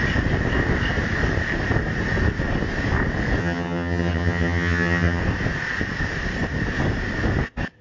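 Typhoon wind and driven rain battering roofs and the microphone: a loud, steady rushing with a high whistling tone running through it. It cuts off suddenly about seven and a half seconds in.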